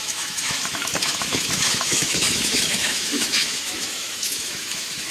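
Hooves of a Zangersheide gelding cantering on the sand footing of an indoor arena, a quick irregular run of dull hoofbeats that grows louder as the horse passes close and fades near the end.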